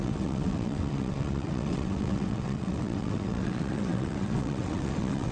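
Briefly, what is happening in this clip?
Cabin noise inside a Boeing 767-300 airliner on final approach with flaps extended: the steady rush of air and engine noise with a steady low hum, unchanging throughout.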